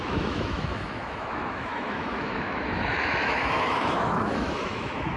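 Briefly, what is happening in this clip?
Wind buffeting the microphone over a steady rush of outdoor noise.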